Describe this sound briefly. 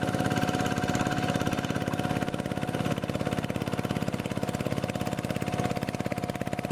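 Single-cylinder diesel engine of a two-wheel hand tractor running steadily under load as it tows a puddling sled through flooded rice-paddy mud.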